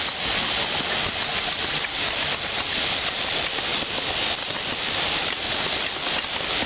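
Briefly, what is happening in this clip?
Steady pouring and splashing of a stream of water falling from a stainless steel tray into a hanging bowl and spilling into a water-filled steel tank, as an even hiss.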